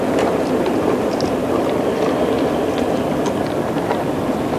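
G scale model freight cars and caboose rolling past on track laid in grass: a steady rumble of wheels on the rails, with scattered light clicks.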